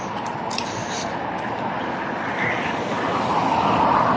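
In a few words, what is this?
traffic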